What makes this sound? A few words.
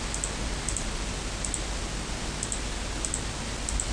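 computer mouse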